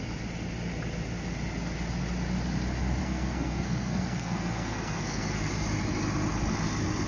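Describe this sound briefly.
Nissan Patrol 4x4's engine running steadily at low revs while hitched to a boat trailer.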